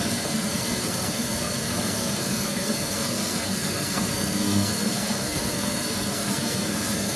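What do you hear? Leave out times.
Hoover Nextra HNWL 7146 front-loading washing machine tumbling a duvet through water in its wash cycle: a steady watery hiss and swish over a low motor hum.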